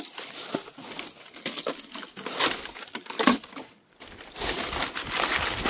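Dry sticks and beach debris being handled, snapped and crunched: a run of irregular crackles and rustles. A little past halfway it breaks off briefly, and a steadier rushing noise follows.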